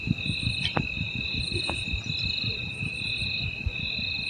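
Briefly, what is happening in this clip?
Crickets chirping: two steady high trills at different pitches.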